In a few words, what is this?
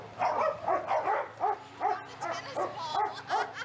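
dog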